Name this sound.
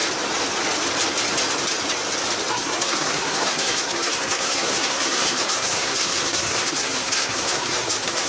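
rain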